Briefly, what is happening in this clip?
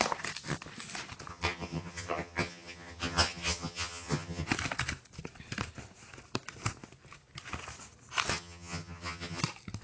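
Plastic blister pack of a carded Hot Wheels car being crinkled and torn open by hand, with irregular crackles and rips.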